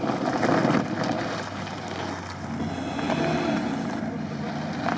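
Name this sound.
SUV engine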